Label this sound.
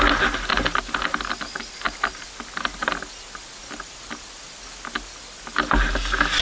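leaf rustling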